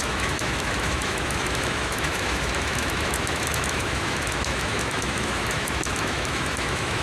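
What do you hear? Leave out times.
Steady rain falling into shallow standing water on pavement.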